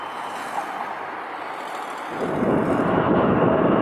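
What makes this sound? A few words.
jet aircraft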